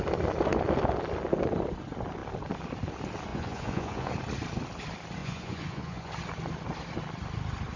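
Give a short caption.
Motorcycle engine running while riding in slow city traffic, with road noise and other vehicles around it.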